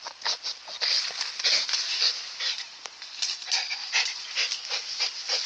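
A dog digging hard in soil under leafy plants with its nose in the hole: a quick, irregular run of scratching, rustling and snuffling, with the dog panting.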